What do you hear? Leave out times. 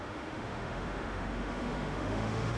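2015 Honda CB400 Super Four's inline-four engine running at idle through a Moriwaki titanium slip-on exhaust, the sound swelling and fading in level several times. Road traffic can be heard alongside it.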